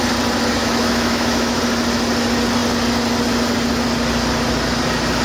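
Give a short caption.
2018 Volvo D13M 13-litre inline-six turbo diesel, rated 455 hp, running on a test stand out of the truck for a test run. It runs steadily.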